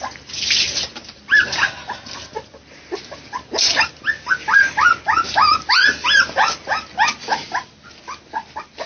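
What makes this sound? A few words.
puppy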